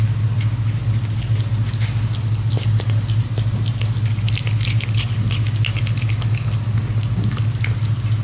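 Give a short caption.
Domestic cat eating soft raw tuna from a plate.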